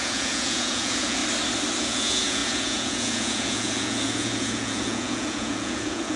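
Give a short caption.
A Boeing 777-200LR's GE90 turbofan engines running as the airliner rolls slowly past, a steady jet whine and rumble that grows gradually louder.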